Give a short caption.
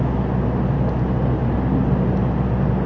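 Steady low hum with a faint even hiss behind it, unchanging throughout.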